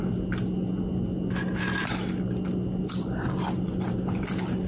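A person eating barbecue ribs and french fries: chewing and biting, with a scattering of short, crisp crunches and wet mouth clicks.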